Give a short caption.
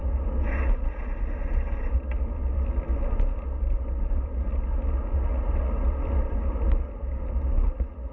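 Steady low rumble of a moving vehicle.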